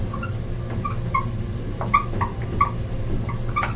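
Dry-erase marker squeaking on a whiteboard as it writes, a series of short, faint high squeaks with a few light ticks.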